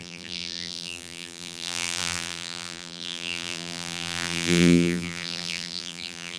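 Garden nature ambience: scattered bird chirps and insect trilling, with two soft swells of rustling noise and one brief low pitched sound about five seconds in.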